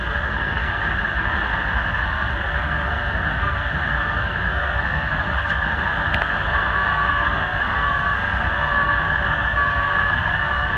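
Heavy-duty tow trucks idling together, with a vehicle's reverse backup alarm beeping steadily at about two beeps a second as a truck backs up. The beeping gets louder from about halfway through.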